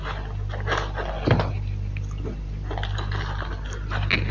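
Fingers tearing a puffed, deep-fried puri and scooping up mutton curry with it: a few faint crackles and handling sounds, the sharpest near the end, over a low steady hum.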